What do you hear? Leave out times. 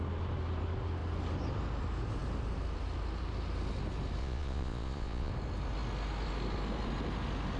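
Heavy semi-trailer truck driving past at close range: deep diesel engine rumble and tyre noise on the road, over steady traffic noise.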